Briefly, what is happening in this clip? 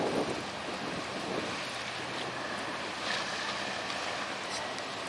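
A small workboat's engine running on the river under wind buffeting the microphone, with water noise.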